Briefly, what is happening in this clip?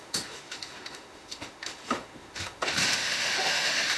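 A few faint handling clicks.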